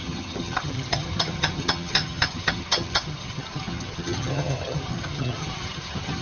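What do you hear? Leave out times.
Chicken and pork pieces sizzling as they fry in oil in a nonstick pan, stirred with a wooden spatula.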